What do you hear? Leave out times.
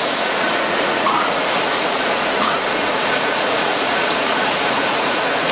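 Six-spindle Cone automatic lathe running: a loud, steady, dense mechanical rush that keeps an even level throughout.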